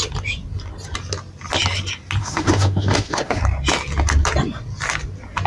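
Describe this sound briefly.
Lined notebook paper being folded into a paper airplane by hand: soft rustling with many short, sharp crinkly clicks as the folds are creased down.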